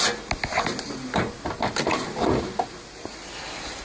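A string of light clicks and knocks from a mains plug being pushed into a socket and handled, the loudest about two and a half seconds in. The 60 W test bulb wired in place of the blown fuse gives no buzz or hum.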